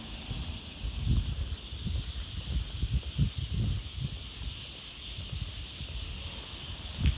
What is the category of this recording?
Soundscapes > Nature